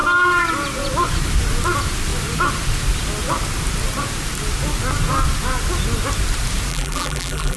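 Japanese crested ibises calling: many short, repeated calls from several birds overlapping at different pitches, the loudest just after the start.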